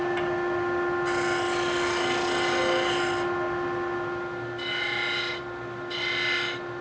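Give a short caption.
Electric disc sander running with a steady motor hum while wood is pressed against the spinning abrasive disc, giving a rasping hiss each time.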